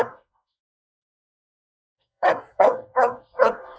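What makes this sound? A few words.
dog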